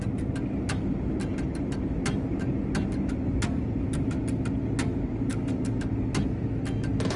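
Engine and road noise inside a moving vehicle at highway speed: a steady low drone, with frequent sharp clicks and rattles scattered irregularly through it.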